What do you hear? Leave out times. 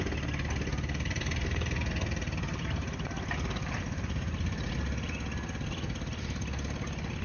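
Steady outdoor ambience: a continuous low rumble with a faint, thin high whine over it and a few faint brief chirps.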